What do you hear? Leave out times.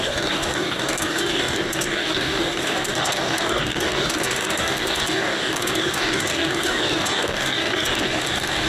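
Mountain bike being ridden: steady rolling noise of the tyres and drivetrain, with a run of fine rattling clicks from the bike's mechanism and a few sharper knocks.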